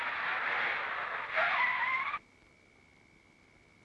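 A car pulls up and brakes to a halt: a rush of tyre noise, then a short tyre squeal rising in pitch about one and a half seconds in. Both cut off abruptly.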